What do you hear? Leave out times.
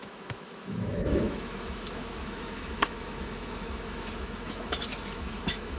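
Swarm of honey bees buzzing steadily around opened hives, with a few short knocks from wooden hive boxes being handled.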